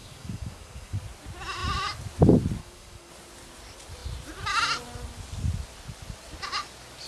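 Goats bleating: three wavering bleats about one and a half, four and a half and six and a half seconds in, the last one short. Low thuds are heard between them, the loudest just after the first bleat.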